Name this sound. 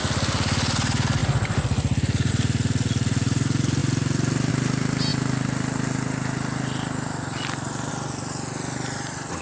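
motorcycle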